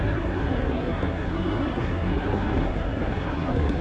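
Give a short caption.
KTM enduro dirt bike engine running close up while being ridden.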